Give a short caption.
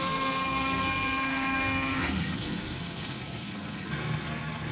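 Starma 1625 CNC oscillating knife cutting machine running while cutting cardboard.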